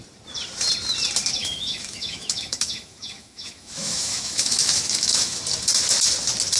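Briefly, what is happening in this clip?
Wild elephant pushing through dry scrub and leaf litter.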